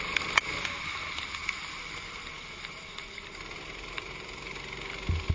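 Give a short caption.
Racing kart engine running on a wet track, its note rising and falling as the kart accelerates down the straights and slows for the corners. Under it runs a steady hiss of water spray from the tyres.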